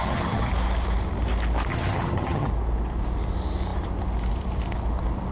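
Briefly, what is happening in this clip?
Footsteps pushing through tall dry grass and reeds, with irregular rustling and crackling of the stems. Under it are a low wind rumble on the microphone and a faint steady hum.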